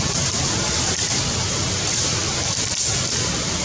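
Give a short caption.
Dry leaves crackling and rustling as a baby macaque paws and pulls at them.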